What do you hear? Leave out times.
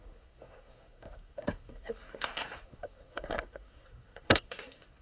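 Handling noise from working vinyl around a door panel's speaker hole: faint rustling.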